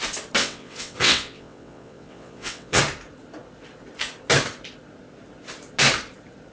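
A scattered series of sharp knocks and taps, some in quick pairs, the loudest about a second in.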